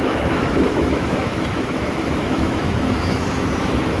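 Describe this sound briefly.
Steady rumble of a moving train heard from on board, wheels running on the rails.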